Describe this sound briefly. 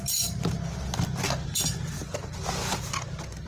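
Cardboard parcel being cut open with scissors and its flaps pulled back: scattered crinkles, scrapes and taps of cardboard and packing tape.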